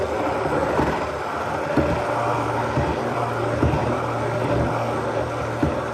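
Braun MultiQuick 9 hand blender motor running steadily through a thick, stiff smoothie mix, with a few short knocks along the way.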